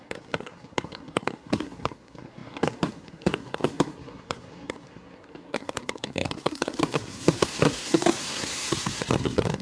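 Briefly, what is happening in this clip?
A multi-shot consumer firework cake (a 137-shot battery of assorted calibres) fires a rapid string of sharp launch thumps and bursting bangs.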